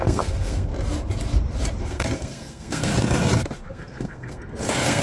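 Cardboard rubbing and scraping over rigid foam board as a template is handled and cut with a utility knife, louder for a moment about two and a half seconds in and again near the end.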